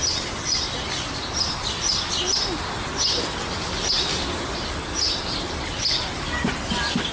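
Small birds chirping again and again over a steady outdoor background hum, with a few sharp taps near the end.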